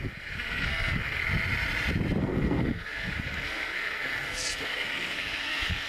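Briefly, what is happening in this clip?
Radio-controlled Wedico Cat 966 model wheel loader's hydraulic pump and drive motors whining steadily as it pushes snow, with gusty wind buffeting the microphone.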